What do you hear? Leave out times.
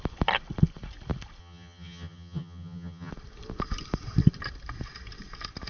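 Underwater sound picked up by an action camera in its housing during a freedive.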